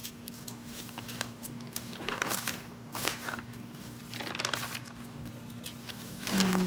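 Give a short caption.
Toiletry bottles and boxes being handled and shifted in a cardboard shipping box.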